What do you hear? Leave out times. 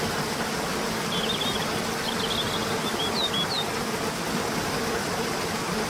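Steady rush of a waterfall cascading over rock into a pool.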